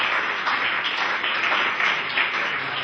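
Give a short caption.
A small seated audience applauding.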